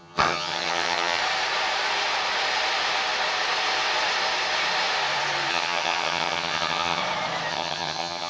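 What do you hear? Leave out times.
Electric miter saw switched on with a sudden start.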